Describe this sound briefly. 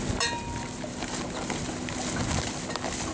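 Civil War reenactors marching through grass: their footfalls mixed with the small clinks and rattles of their muskets and slung equipment, heard as many scattered light ticks.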